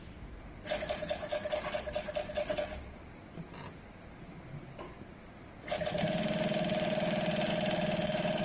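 HighTex 7318 single-needle walking-foot industrial lockstitch machine sewing leather. A short run of about two seconds starts a second in, with each stitch stroke audible. After a pause of about three seconds, a longer, steady, continuous run begins about six seconds in.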